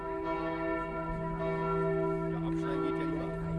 walking towards the main church doors, pushing them open to enter, lingering a little inside listening and returning in to the buzz outside; people have gathered around the fountain, in required safety distance, noon bells...
2 April 2020, ~12:00